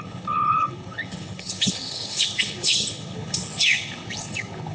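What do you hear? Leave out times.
Baby long-tailed macaque crying in distress: a run of short, wavering cries.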